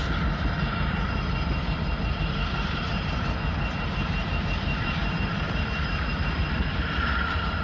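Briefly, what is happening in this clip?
Diesel freight locomotives running with a steady low rumble and a faint whine.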